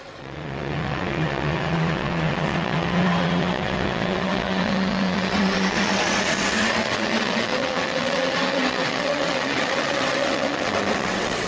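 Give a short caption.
Light pro stock pulling tractors' turbocharged diesel engines at full throttle, dragging the weight-transfer sled. There are two runs.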